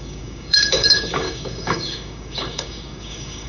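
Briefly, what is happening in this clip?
Metal spoon clinking against a glass cup under a muslin cloth while loose tea leaves are spooned in.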